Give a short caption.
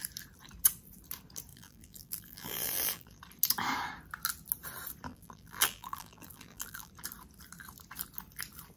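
Close-miked chewing and crunching of shell-on garlic butter shrimp: many sharp crunches and wet mouth sounds, irregular throughout.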